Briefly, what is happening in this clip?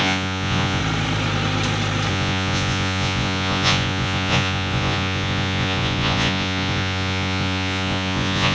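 Case 580K backhoe's diesel engine running steadily while the backhoe arm works, with scattered sharp cracks and knocks as the bucket snaps branches and pushes through brush.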